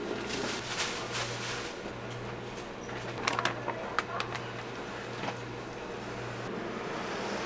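Commercial kitchen background: a steady low machine hum, with a few sharp clinks and clatter about three and a half seconds in.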